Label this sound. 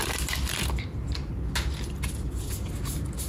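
card pack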